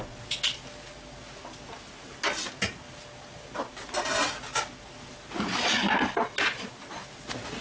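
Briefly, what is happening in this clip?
Kitchenware handled while a meal is plated: scattered knocks and a brief scrape.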